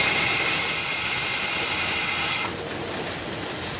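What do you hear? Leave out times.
Cab sound of a South African Railways Class 25NC 4-8-4 steam locomotive: a steady rumbling hiss.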